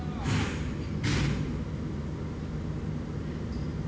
No., Fuqun Street, Xiangshan District, Hsinchu City, Taiwan - Scaffolding Removal
Workers take down scaffolding from a nearby house and load it into a truck. Fuqun Gardens community. Recorded from the front porch. Stereo mics (Audiotalaia-Primo ECM 172), recorded via Olympus LS-10.